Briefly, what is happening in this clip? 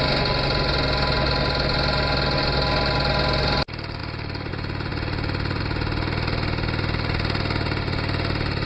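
Small motor scooter engine running steadily with an even hum.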